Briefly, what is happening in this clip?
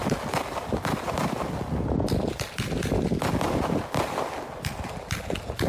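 A 36-shot consumer fireworks cake of red and white strobing peonies firing shot after shot.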